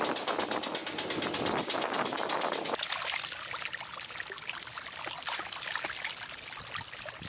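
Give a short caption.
Outdoor sounds that change with each shot.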